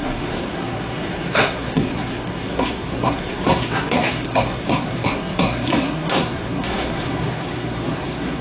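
Forks clinking and scraping against bowls as two people eat noodles: a dozen or so short, sharp clicks, thickest in the middle, over a steady low hum.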